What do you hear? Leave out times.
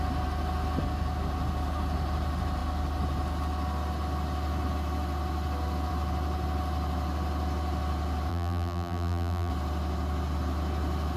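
Kubota DC-68G combine harvester's diesel engine running steadily while it unloads grain through its auger, with a constant machine hum.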